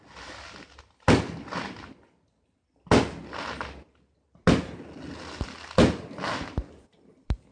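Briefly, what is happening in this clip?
Aerial fireworks shells bursting.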